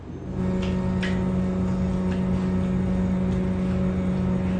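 A steady low mechanical hum starts about half a second in and holds one pitch, over a low rumble. A few light clicks come from a spider conch shell being handled and picked at.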